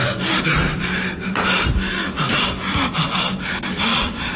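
A man breathing heavily and unevenly, a string of short noisy breaths every half-second to second.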